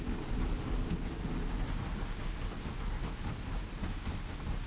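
Motor cruiser under way: the steady rush of wind and water along the hull over the deep hum of its twin Mercury outboard motors, heard from the helm.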